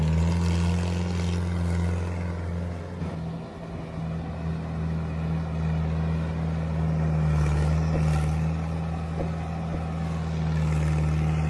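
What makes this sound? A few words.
engine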